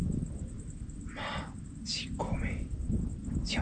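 Soft whispered speech with breathy hiss sounds, over a low rumble.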